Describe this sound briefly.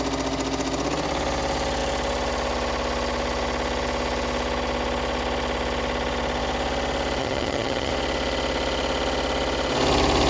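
Homemade wooden scroll saw running steadily, its motor driven by a variable-frequency drive.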